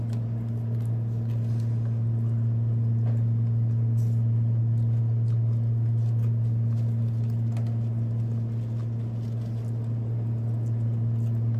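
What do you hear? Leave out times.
Window air conditioner running with a loud, steady low hum, with faint scattered clicks of chewing and food being handled.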